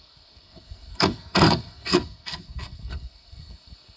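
A run of about six sharp knocks, starting about a second in and coming every third to half second; the first three are loud and the rest grow fainter.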